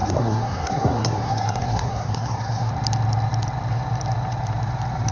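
Snowmobile engine running steadily at low speed, with scattered light ticks over the drone.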